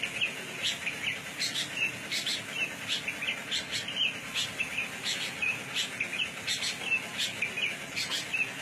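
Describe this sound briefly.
Serkele songbird singing continuously (ngacor).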